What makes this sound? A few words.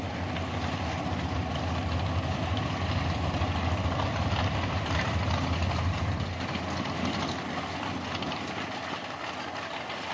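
drag car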